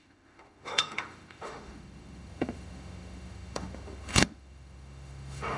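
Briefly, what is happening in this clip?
Scattered metal clinks, knocks and light scrapes as a steel angle square and a cut piece of rectangular steel tubing are handled and set against each other on a steel surface.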